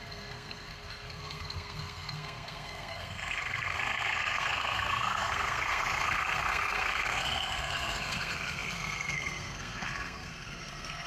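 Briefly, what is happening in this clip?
Model Class 20 diesel locomotive with a DCC sound decoder, its small speaker playing a running diesel engine while the wheels roll along the track with a wagon train.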